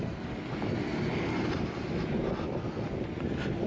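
Loud, steady rushing of wind buffeting an outdoor microphone, with a rumbling low end.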